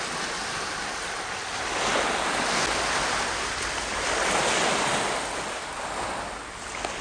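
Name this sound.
ocean waves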